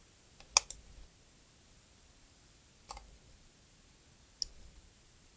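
A few sharp clicks as a laptop's internal parts are handled: the sharpest about a second in, two softer ones around three and four and a half seconds in.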